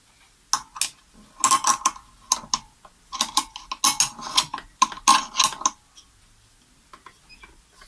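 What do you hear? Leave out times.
Screwdriver and ribbed rubber belt clicking and scraping against a metal pulley as the tight belt is pried on, in short irregular clicks and rasps.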